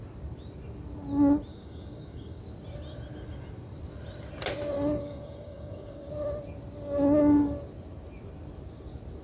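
A flying insect buzzing past close by several times, each pass swelling and fading, the longest about three quarters of the way through. A single sharp click comes near the middle.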